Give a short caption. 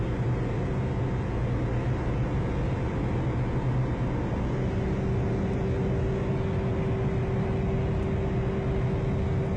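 2008 Ford Mondeo's 2.4 litre engine held flat out near 6,000 rpm at about 220 km/h top speed, heard from inside the cabin: a loud, steady drone.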